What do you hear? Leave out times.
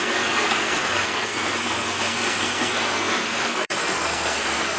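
Metal lathe running, its cutting tool turning a large steel ship main-engine bearing part held in a four-jaw chuck: a steady harsh cutting hiss.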